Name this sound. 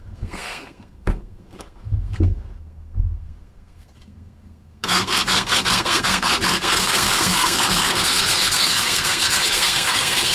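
sanding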